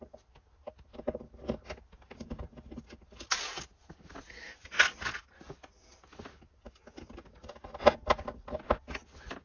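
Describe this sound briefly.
Small screws being driven by hand with a magnetic screwdriver into a plastic socket surround, making irregular clicks, scrapes and small rattles.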